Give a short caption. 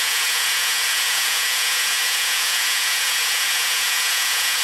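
1400 RPM electric drill running steadily, its rubber winding wheel driving the spinning disc of a bowstring serving tool as it winds serving thread onto the string.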